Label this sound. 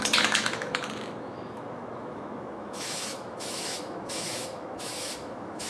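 spray can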